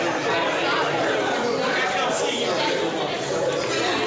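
Many people talking at once: steady overlapping chatter of a crowd of conversations, with no single voice standing out.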